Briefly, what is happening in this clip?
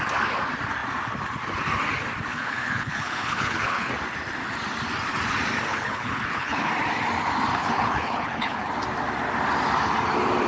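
Street traffic: cars driving past close by.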